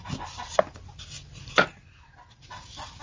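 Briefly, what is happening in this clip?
Kitchen knife chopping through a taro root onto a wooden chopping board.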